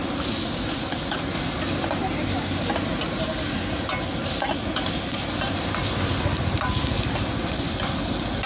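Chopped vegetables sizzling in hot oil in a wok as they are stir-fried with a long steel ladle. The ladle scrapes the pan and clinks against it at irregular intervals over the steady sizzle.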